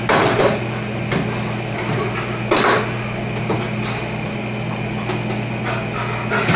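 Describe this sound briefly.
Scattered knocks and clatters of refrigerator shelves, bins and their contents as a German Shepherd rummages in the open fridge, over a steady low hum.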